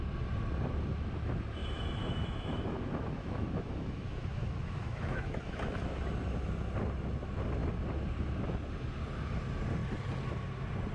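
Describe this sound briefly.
Steady low rumble of a moving scooter and wind on the microphone, with road traffic around it.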